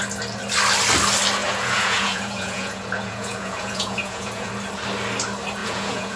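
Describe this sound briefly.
Water running and splashing as a person bathes.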